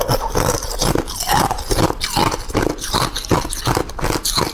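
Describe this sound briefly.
Thin ice being bitten and chewed close to the microphone: a rapid, continuous crackle of crunching ice, with pieces also snapped between the fingers.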